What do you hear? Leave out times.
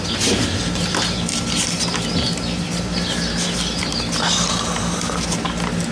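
Rustling and knocking of a phone being handled and carried.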